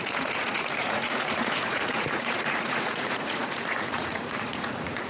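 Audience applauding, faint and steady, as a speaker is welcomed to the podium.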